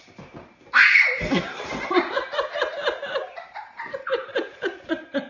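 A person laughing: a loud burst about a second in, then laughter in quick repeated bursts, about three or four a second.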